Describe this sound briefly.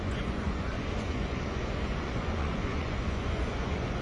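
Steady rushing roar of Niagara Falls, an even, unbroken wash of water noise that is heaviest in the low end, with faint voices of the crowd.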